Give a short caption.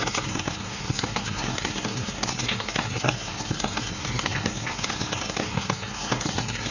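Fireplace fire crackling with frequent small irregular pops over the steady soft hiss of rain.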